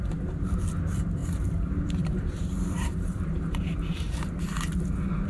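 Fillet knife cutting a flounder fillet away from the backbone: faint scrapes and small scattered clicks as the blade runs along the bones, over a steady low hum.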